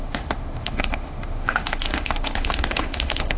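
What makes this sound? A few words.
mechanical keyboard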